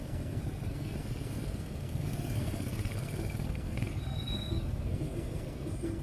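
Motorbike engines running in slow, crowded street traffic: a steady low rumble, with a short beep near the end.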